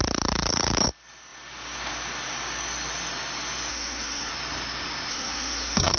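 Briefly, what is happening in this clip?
Handheld pulsed-laser cleaner ablating paint off a Harley-Davidson fender: a steady high whine over a crackling hiss.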